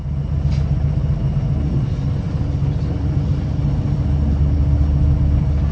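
Scania L94UB bus's diesel engine idling as a steady low rumble, heard from inside the passenger saloon.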